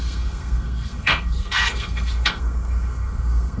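Aluminum bar and grill pieces handled and set down on a steel welding table: a few short metal clinks and scrapes, the first about a second in, over a low steady hum.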